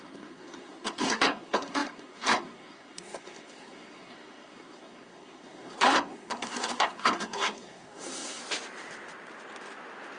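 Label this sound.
toolbox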